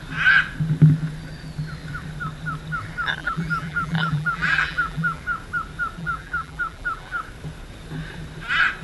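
Scarlet macaws giving a few harsh squawks: about half a second in, around the middle and near the end. A bird repeats a short falling note about four times a second for several seconds.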